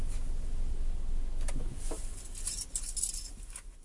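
Inside a car cabin: a low steady rumble with a few sharp clicks and short jingling rattles, fading out near the end.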